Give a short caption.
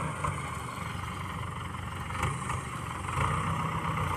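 Diesel farm tractor engine running steadily as it pulls a disc harrow across a field.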